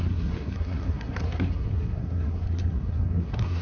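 Steady low rumble of wind on the microphone, with a few faint clicks and light water sounds, while a hooked sheepshead is reeled to the kayak and swung out of the water.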